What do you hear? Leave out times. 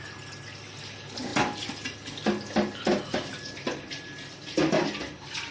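Juice from a lemon half, squeezed by hand, dripping and splashing into a steel bowl of chopped salad.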